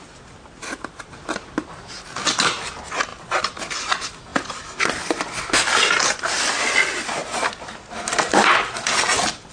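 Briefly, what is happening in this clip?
Unpacking a Re-Ment miniature kitchen set: clear plastic bags crinkling, cardboard packaging rustling and small plastic parts clicking and tapping.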